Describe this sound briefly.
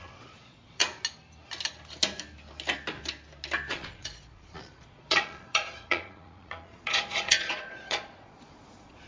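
Metal tools and hardware clinking and knocking against an engine on an engine stand.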